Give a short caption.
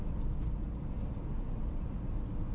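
Steady low rumble of a car on the move, heard from inside the cabin: engine and tyre noise on an asphalt road.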